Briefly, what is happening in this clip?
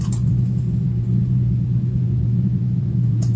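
Fast typing on a low-profile computer keyboard, the keys clicking in quick runs.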